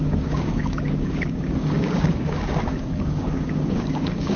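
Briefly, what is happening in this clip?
Open-water ambience from a kayak: steady water and wind noise with a low hum, and a few brief high chirps.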